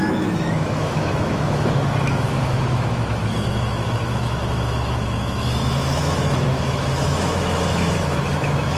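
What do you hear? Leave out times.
Fiat-Hitachi crawler bulldozer's diesel engine running steadily under load as the dozer pushes soil with its blade, with a steady low drone and some high-pitched track rattle and squeak.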